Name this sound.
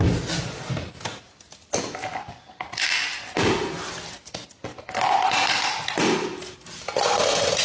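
coin bank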